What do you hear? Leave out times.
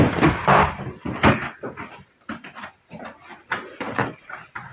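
Footsteps and handling knocks in a hallway, in short irregular bursts.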